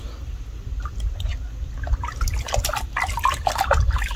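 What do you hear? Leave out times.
Water splashing and dripping in a plastic tub as a puppy is washed by hand: irregular small splashes and drips, a few louder ones in bunches.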